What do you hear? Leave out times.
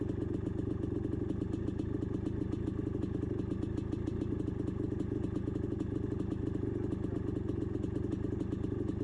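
Dirt bike engine running steadily at an even speed, a fast, dense firing rhythm with no revving up or down.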